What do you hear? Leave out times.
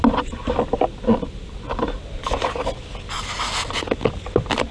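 Hands handling and pressing scraps of Kevlar-carbon fiber fabric onto a foam part on a paper-covered table.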